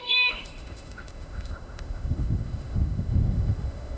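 A single short, loud, high-pitched call, about half a second long, serving as the recall signal to a dog lying out in the field. It is followed by a low, soft thudding rumble in the second half as the dog runs in.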